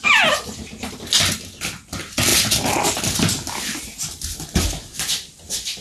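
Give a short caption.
Chihuahua puppies at play.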